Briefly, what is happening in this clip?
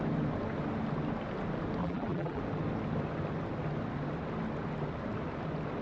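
A steady mechanical hum with a few held low tones over a wind-like hiss, slowly fading out.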